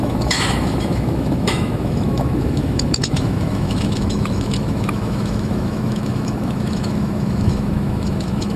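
Climbing gear (carabiners and lanyard hooks) clinking and knocking against a steel lattice tower a few times, loudest about three seconds in, over a steady wind rush on the microphone. A low steady hum comes in about halfway.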